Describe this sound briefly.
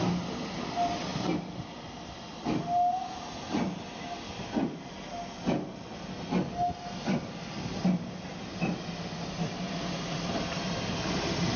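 GWR Modified Hall 4-6-0 steam locomotive No. 6990 Witherslack Hall moving slowly with steam escaping at its cylinders.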